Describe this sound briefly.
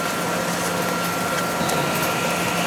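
OMEGA spiral dough mixer running, kneading a large batch of dough: a steady motor hum with a faint, constant high whine.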